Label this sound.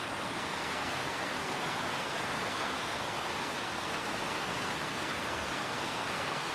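rain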